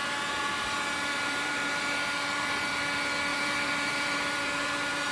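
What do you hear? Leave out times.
Electric heat gun blowing steadily, a fan-motor whine over a rush of air, as it dries water-soaked cane grill cloth so the stretched cloth shrinks tight.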